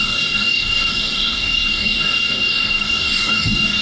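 Steady background hiss with a faint constant high whine, and a couple of faint clicks near the end.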